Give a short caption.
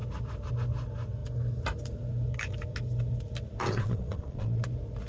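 Tip of a liquid glue bottle scratching across cardstock in short strokes as glue is drawn on.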